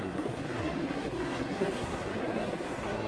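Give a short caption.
Intermodal freight train cars, double-stack containers and trailers on flatcars, rolling past at speed: a loud, steady rush and rumble of steel wheels on rail with a regular clickety-clack as the wheels cross rail joints.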